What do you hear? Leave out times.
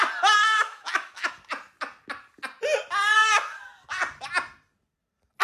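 Men laughing hard in rapid, loud ha-ha bursts, clip after clip, with short dead-silent breaks where one clip cuts to the next.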